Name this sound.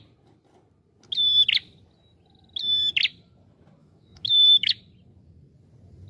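tailorbird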